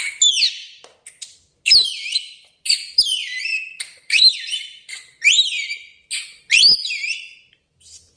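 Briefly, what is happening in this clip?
Rainbow lorikeet whistling.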